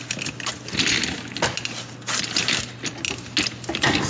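Irregular metallic clinks and rattles of tools and suspension hardware being handled, with the sharpest clinks about a second in and near the end, over a steady low hum.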